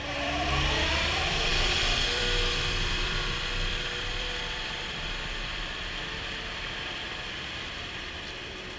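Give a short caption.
CAT 289D compact track loader's diesel engine revving up as the machine drives off.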